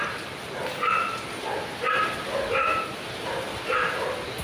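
A dog barking in short, repeated calls, about one a second.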